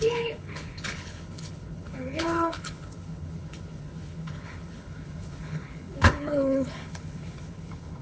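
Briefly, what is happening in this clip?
Hands tearing and pulling open a hockey-card surprise bag: irregular crinkling and clicking of packaging.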